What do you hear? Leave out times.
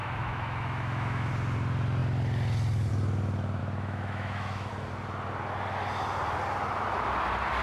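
Airbus A340's four jet engines at low thrust with a steady hum as it taxis.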